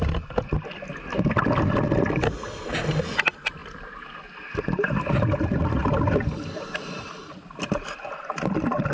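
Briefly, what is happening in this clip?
A diver breathing through a scuba regulator underwater: a short hiss on each inhale.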